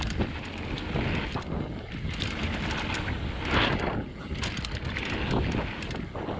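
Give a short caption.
Mountain bike riding fast down a loose gravel trail: tyres crunching over stones, with the frame and chain rattling over bumps and wind rumbling on the microphone.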